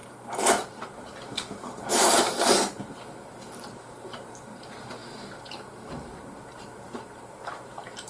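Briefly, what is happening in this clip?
Ramen noodles slurped from a bowl.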